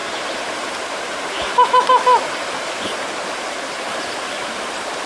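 Steady rush of flowing creek water. A voice calls out briefly about one and a half seconds in.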